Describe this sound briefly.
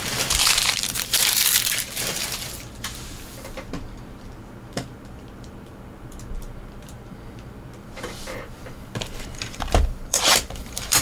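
Trading card pack wrappers being torn open and crinkled by hand, in uneven bursts.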